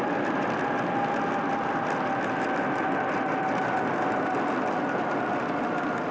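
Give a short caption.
A KLM Boeing 777-200ER airliner's twin GE90 jet engines.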